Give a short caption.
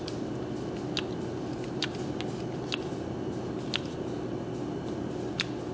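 A one-handed bar clamp's trigger being squeezed over and over, giving about ten short, sharp clicks at uneven intervals as it presses a fitting into nylon fuel line.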